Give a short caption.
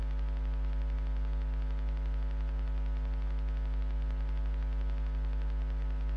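Steady electrical mains hum with many overtones and a light static hiss, the noise of a CCTV recording's audio line with no other sound picked up.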